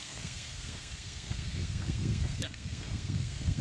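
Wind on the microphone of a handheld camera carried while walking, a rough low rumble that grows stronger through the second half, with a faint hiss over it.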